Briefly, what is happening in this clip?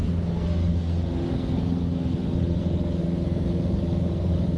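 Light aircraft's piston engine and propeller droning steadily, heard from inside the cabin.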